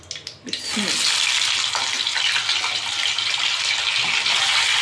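Paneer cubes dropped into hot oil in a kadai, the oil starting to sizzle loudly a little under a second in and then sizzling steadily as more cubes go in.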